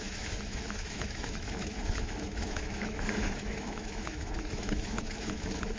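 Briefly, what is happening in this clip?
Mountain bike tyres rolling fast over dry fallen leaves on a dirt trail: a continuous crackling rustle, with a low rumble of wind on the microphone.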